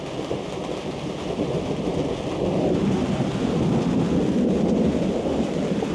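Thunder rumbling over steady rain, swelling to its loudest about four to five seconds in.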